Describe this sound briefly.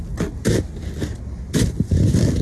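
Snow shovel scraping and crunching into packed snow.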